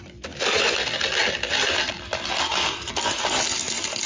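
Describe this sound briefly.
Small hard candies pouring out of cardboard boxes and rattling down onto a heap of sweets and coffee grounds in a toilet bowl, in three long pours. Each pour follows a short sharp sound.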